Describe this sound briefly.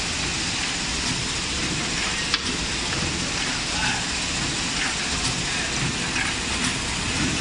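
Automatic zipper-pouch form-fill-seal packing machine running.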